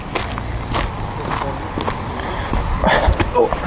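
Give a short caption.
Footsteps on beach sand, soft and irregular.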